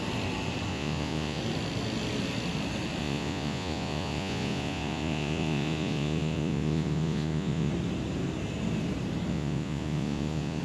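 Steady road traffic noise from cars passing on a multi-lane city street, with one vehicle's engine hum swelling about five to nine seconds in.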